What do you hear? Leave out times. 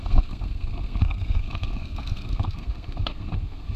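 Mountain bike rolling over bare rock slab, picked up through the handlebar mount: the bike rattles with irregular sharp knocks as the tyres hit bumps, over a steady low rumble.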